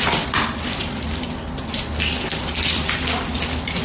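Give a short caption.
Dalmatian's claws clicking and scrabbling on a hardwood floor as it dashes and pounces after a laser dot: quick irregular clicks and skitters.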